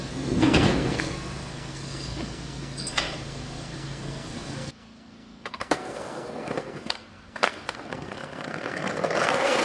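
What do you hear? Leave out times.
Skateboard on street paving.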